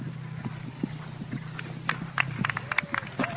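Hoofbeats of a horse galloping across grass, heard as irregular sharp beats from about halfway through. A low steady hum fades out at about the same time, and a short raised voice calls out near the end.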